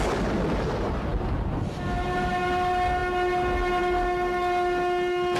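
A rushing noise, then from about two seconds in a conch shell (shankha) blown in one long steady note; a hiss joins near the end.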